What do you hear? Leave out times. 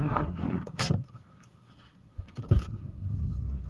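Inside a car.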